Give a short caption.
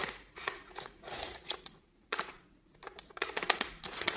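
Plastic toys rattling and knocking against each other as a hand rummages through a cardboard box full of them.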